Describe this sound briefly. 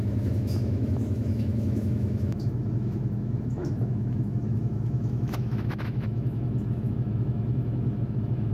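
Haier top-loading automatic washing machine in its spin cycle: the drum spinning with a loud, steady motor hum and a few clicks.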